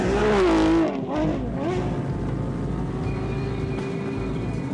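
Home-built mid-engine rally car's naturally aspirated 3.5-litre Renault Sport V6 being driven hard, its engine note rising and falling sharply in the first two seconds, loudest about a second in, then settling into a steadier, quieter note.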